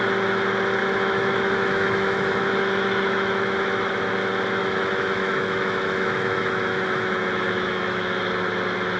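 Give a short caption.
Rotax 582 two-stroke twin of a Buckeye powered parachute running steadily with its propeller turning.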